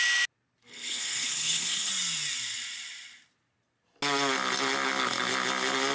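An electric drill runs with a steady whine for under a second, boring out the hot glue in a sanding drum. Then a Dremel rotary tool carrying a sanding drum cored with hot glue spins up and winds down, its pitch rising and then falling. About halfway through it starts again and runs steadily, the drum sanding a wooden block.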